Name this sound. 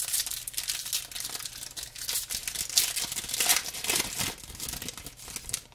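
card pack wrapper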